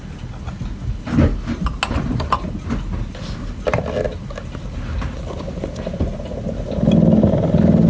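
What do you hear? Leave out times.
A few sharp clicks and knocks as an acoustic gramophone is readied.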